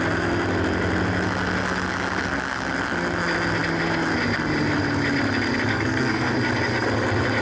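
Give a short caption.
Haynes Roadster 1800 kit car's engine running hard on track, heard on board over steady road and wind noise.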